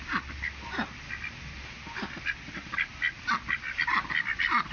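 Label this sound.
duck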